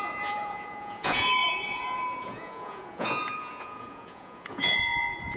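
Metal bells struck about four times, one to two seconds apart, at a few different pitches. Each strike rings on with several clear tones that slowly fade.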